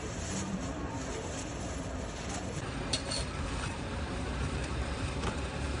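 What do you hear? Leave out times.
Steady background noise of a busy night market.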